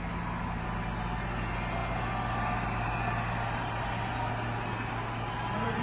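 Helicopter flying low overhead, its rotor and engine making a steady drone.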